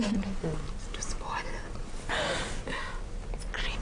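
Low whispering and murmured voices, with the tail of a spoken word at the start and a breathy whisper about halfway through.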